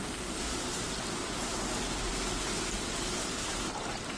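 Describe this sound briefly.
Snacks deep-frying in hot oil: a steady sizzling hiss with scattered crackles.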